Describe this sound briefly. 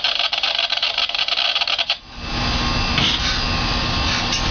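Running engine of a large harbour boat under way, a steady low rumble with a constant hum, mixed with wind and water noise.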